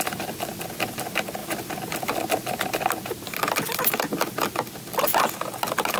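Irregular small clicks and scrapes of an open-end wrench turning a short mounting screw into the blower motor control module, a little at a time, thickest in the middle of the stretch.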